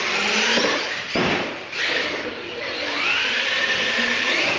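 Electric motors of radio-controlled scale monster trucks whining under throttle as they race, the pitch rising and falling as the drivers accelerate and ease off, with a short easing about one and a half seconds in.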